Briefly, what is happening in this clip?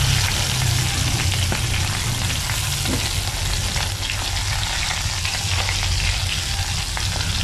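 Mackerel shallow-frying in coconut oil with curry leaves: a steady sizzle with a few faint ticks as a spatula turns the fish over in the nonstick pan.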